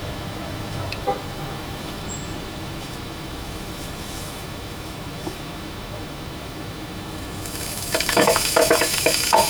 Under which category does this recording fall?
Soundscapes > Indoors